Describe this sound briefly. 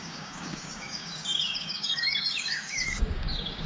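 Dawn chorus: several small songbirds singing and chirping continuously over a steady background hiss.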